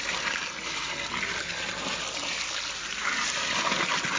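A steady stream of water gushing and splashing into a large metal pot of raw mutton pieces, filling the pot over the meat.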